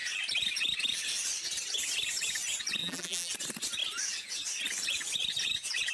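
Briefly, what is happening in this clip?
Caged budgerigars chattering and warbling, a dense, continuous stream of high chirps and squawks.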